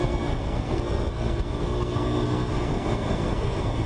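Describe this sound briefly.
Dirt bike engine under throttle, its pitch climbing in long rises and dropping back between them as the rider shifts gears, over a steady low rumble.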